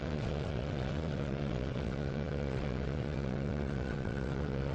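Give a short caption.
Motorcycle engine running steadily at speed, with wind noise, recorded by a camera on the moving bike.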